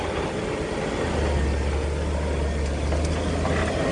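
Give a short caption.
Caterpillar 140M motor grader's diesel engine running and working under load, rising and falling.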